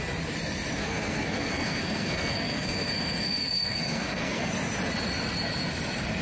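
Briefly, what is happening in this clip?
Freight cars of a long CSX manifest train rolling past at close range.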